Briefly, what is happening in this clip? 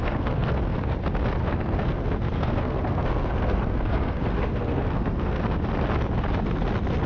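A steady, loud rush of propeller wash and wind buffeting a microphone mounted outside under a light high-wing aircraft, with the engine running at taxi power.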